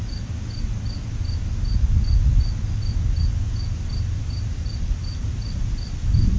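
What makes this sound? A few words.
insect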